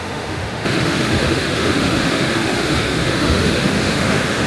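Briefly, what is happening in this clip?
Steady rushing of a fast, rocky mountain stream.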